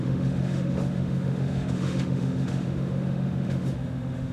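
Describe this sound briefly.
An engine running steadily at low speed, an even low hum whose pitch and level shift abruptly a few times.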